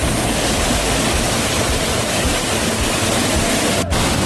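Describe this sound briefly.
Steady rush of falling water from a mountain waterfall and its small cascades, a dense even noise.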